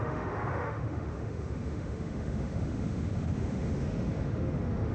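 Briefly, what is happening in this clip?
Tunnel car wash heard from inside the car: water and foam spraying onto the glass and cloth wash material scrubbing over the body, over a steady low rumble.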